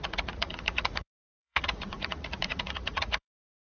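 Fast typing on a computer keyboard, a rapid clatter of key clicks in two bursts of about a second and a half each, with a short pause between.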